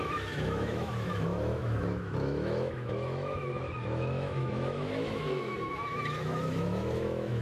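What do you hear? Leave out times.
A car doing donuts: the engine revs rise and fall over and over while the spinning rear tyres squeal in long, wavering screeches.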